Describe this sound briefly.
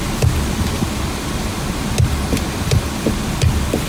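Gusty wind buffeting a phone microphone as a low, steady rumble, broken by about six sharp, irregular thumps.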